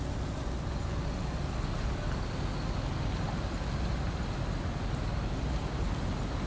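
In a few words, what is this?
dump truck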